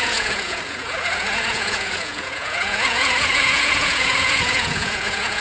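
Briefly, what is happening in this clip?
FTX Enrage 1/10 RC buggy's motor and drivetrain whining, rising and falling in pitch again and again as it is driven over grass, heard from a camera mounted on the car.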